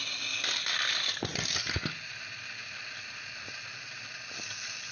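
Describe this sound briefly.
Battery-powered Thomas & Friends toy train motors whirring.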